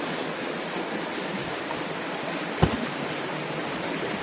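A heavy stone block set down on bare dirt ground with a single dull knock about three seconds in, over a steady outdoor hiss.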